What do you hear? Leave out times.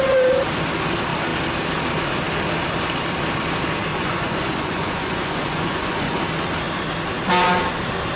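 Diesel coach engine idling steadily.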